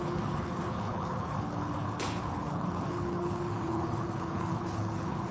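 Automatic car wash machinery and water spray heard from inside the car: a steady wash of noise with a motor hum that steps up and down in pitch, and a single sharp click about two seconds in.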